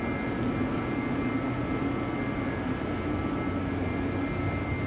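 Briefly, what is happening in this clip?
Steady hum of the vacuum furnace's glycol cooling equipment running: a low machinery drone with a few faint, steady high tones above it.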